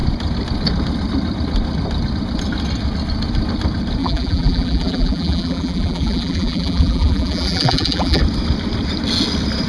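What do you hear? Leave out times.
A fishing boat's motor runs steadily at trolling speed, with water washing along the hull.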